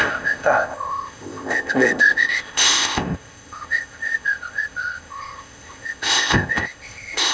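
A whistled tune of short notes stepping up and down, with a few brief swishing noises in between.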